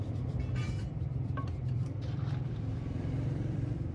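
Light metallic clinks and scrapes of steel truck gearbox parts being handled and brush-cleaned in a metal basin, a few times, over a steady low engine hum.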